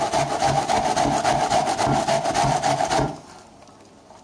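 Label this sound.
grater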